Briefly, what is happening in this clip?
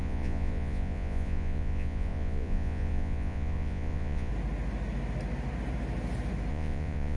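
Steady low rumble and hum inside a passenger train carriage, with no sudden events.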